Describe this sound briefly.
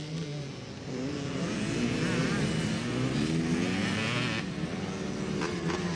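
Several classic motocross bikes revving hard, their engine notes rising and falling and overlapping as they ride through the mud.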